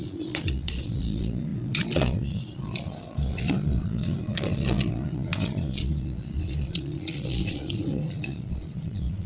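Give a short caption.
Leaves rustling and scattered small clicks as a hand handles the leaves and stems of a young water guava sapling, over a steady low rumble.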